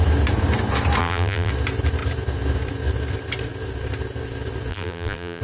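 Small screwdriver and screws clicking against a metal laptop hard-drive caddy as a drive is unscrewed from it and an SSD fitted, a few sharp separate clicks with the loudest about five seconds in. Under them runs a steady low hum from a digger, partly filtered out.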